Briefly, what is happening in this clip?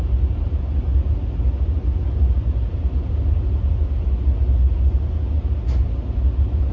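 Steady low rumble of a Rajdhani Express passenger coach running at about 79 km/h, heard from inside the coach.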